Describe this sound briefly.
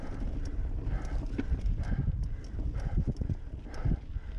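Mountain bike riding over rough singletrack, with tyres and frame clattering in irregular knocks.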